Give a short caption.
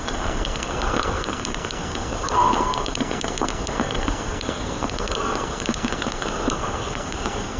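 Mountain bike rolling along a stony forest single track: a steady stream of irregular light clicks and rattles from the bike and tyres over the ground.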